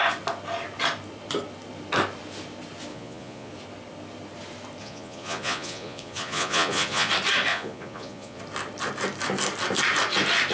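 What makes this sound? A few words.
knife cutting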